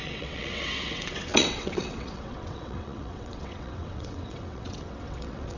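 A metal spoon scooping a chunky chicken topping out of a glass bowl and spreading it onto a pizza: one sharp clink of the spoon against the bowl about one and a half seconds in, then faint scrapes, soft squishy dollops and light taps.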